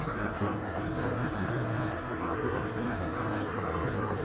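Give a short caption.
Steady running noise of a Kamioka Railway diesel railcar, heard inside the cabin while it is under way.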